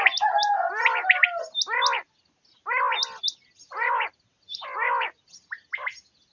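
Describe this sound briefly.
Common quail calling.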